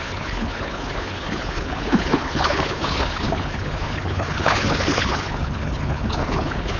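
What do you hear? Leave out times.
A river's current rushing steadily.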